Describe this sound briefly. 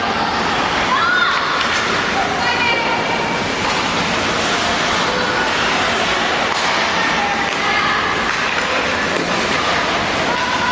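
Ice hockey in play in a near-empty arena: a steady rush of skates on ice and arena noise.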